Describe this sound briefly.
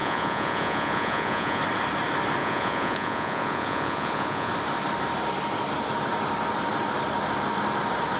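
Heavy truck engine running steadily.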